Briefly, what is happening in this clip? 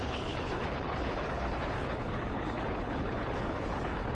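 A moving vehicle running steadily, with a constant engine note and rushing noise.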